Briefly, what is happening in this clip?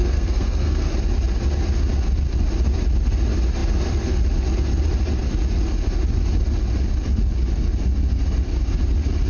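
Car driving at road speed, heard from a camera mounted outside the car: a steady heavy low rumble of wind on the microphone over engine and tyre noise.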